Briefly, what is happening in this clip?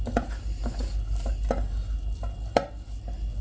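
Several light clicks and taps of kitchen dishes and utensils at irregular spacing.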